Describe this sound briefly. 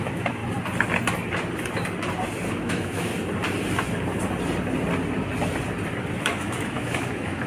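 Busy convenience-store ambience: a steady din of people and store machinery, dotted with short clicks and knocks.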